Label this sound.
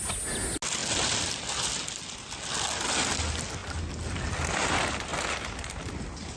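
rustling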